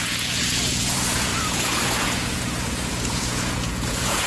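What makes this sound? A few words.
waves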